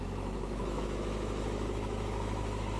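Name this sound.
backhoe loader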